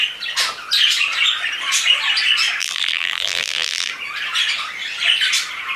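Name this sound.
budgie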